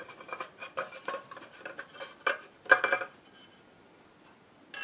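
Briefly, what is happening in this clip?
Aluminium parts of a Just Mobile Xtand Pro laptop stand clinking and knocking against each other and a wooden desktop as they are handled and screwed together. Irregular metallic clinks and taps, some ringing briefly.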